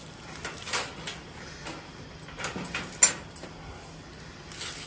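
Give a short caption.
Wire-mesh live trap being handled and set: a handful of light metallic clicks and rattles.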